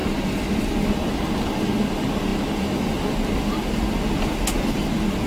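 Cabin noise of a Boeing 777-300ER taxiing, heard from inside the cabin: a steady rumble with a low hum from its GE90-115B engines. A faint click comes near the end.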